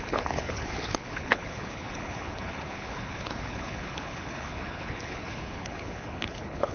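A faint steady hiss with a few scattered small crackles and clicks from a bed of glowing wood embers.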